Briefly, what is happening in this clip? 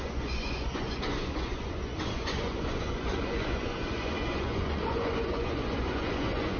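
New York City subway train of stainless-steel cars pulling out along an elevated station platform, running over the steel structure with a steady rumble and many sharp clicks of wheels over rail joints.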